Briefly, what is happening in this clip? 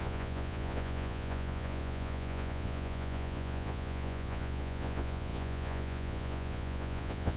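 Steady hiss and low hum of an old film soundtrack.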